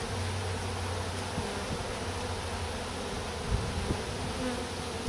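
Honey bees buzzing steadily around a hive entrance, with a couple of soft knocks a little before the four-second mark.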